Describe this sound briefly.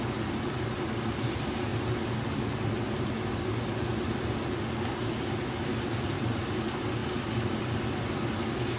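Stir-fried long beans sizzling steadily in a frying pan on the stove, over a steady low hum.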